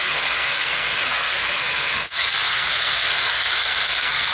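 Sauce sizzling and bubbling around chicken thighs in a hot cast iron skillet, a steady hiss that briefly drops out about halfway through.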